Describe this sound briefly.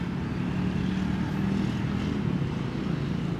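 Low, steady engine drone of a motor running in the background.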